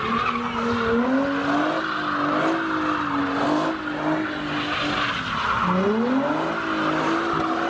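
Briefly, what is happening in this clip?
Nissan 350Z's V6 engine held at high revs while the car spins donuts, its rear tyres squealing and scrubbing on the asphalt.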